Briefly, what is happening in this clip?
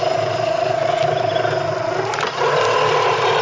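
Scale RC crawler truck's drivetrain whining steadily as it crawls along a dirt rut.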